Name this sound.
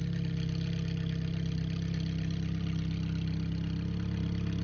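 car engine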